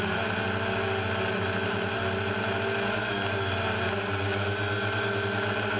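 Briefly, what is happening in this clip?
Motors and propellers of a remote-controlled camera aircraft, a steady whine with a slight wobble in pitch as it flies.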